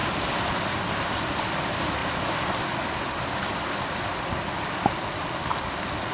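Steady rushing of ocean water washing over and through lava rocks and tide pools, with two faint ticks near the end.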